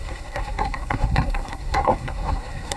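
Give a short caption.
Irregular knocks and splashes as a gaffed cobia thrashes in the water and is hauled against the side of a plastic fishing kayak, over a low rumble of wind on the microphone.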